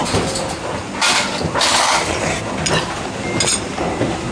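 A person eating bulgogi over rice with a metal spoon: two short noisy eating sounds in the first half, then a few light clinks of the spoon against a stainless steel bowl.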